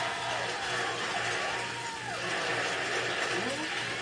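Studio audience and contestants applauding, a steady wash of clapping with scattered voices, heard through a television's speaker.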